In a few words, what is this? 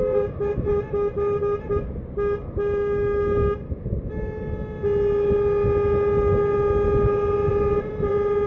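car horn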